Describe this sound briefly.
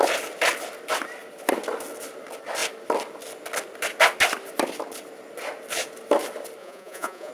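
Tennis serve and rally on a clay court: sharp pops of the racket strings striking the ball and the ball bouncing, with the players' shoes scuffing and sliding on the clay between shots.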